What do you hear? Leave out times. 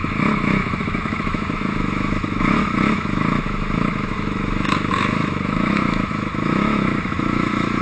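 2006 Honda CRF250R's single-cylinder four-stroke engine running as the dirt bike is ridden, its revs rising and falling over and over, heard from the rider's helmet.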